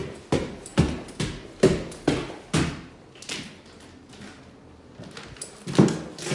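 Footsteps, about two a second, each step echoing in an empty room; they stop for a couple of seconds, then start again near the end.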